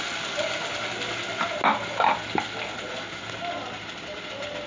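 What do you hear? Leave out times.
Freshly added ground tomato, onion and spice paste sizzling loudly in hot groundnut oil in a clay pot, the hiss slowly dying down as it settles.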